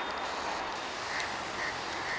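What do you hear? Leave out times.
Birds cawing in short calls several times over a steady outdoor background hiss.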